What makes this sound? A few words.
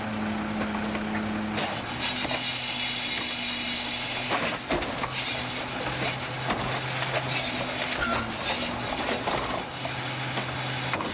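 garbage truck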